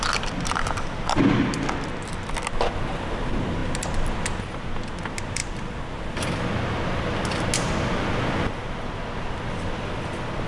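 Small steel valvetrain parts clicking and clinking as hydraulic lash adjusters and rocker arms are handled by hand and set into an aluminium BMW cylinder head. The clicks come irregularly, a few close together, over a steady workshop background noise.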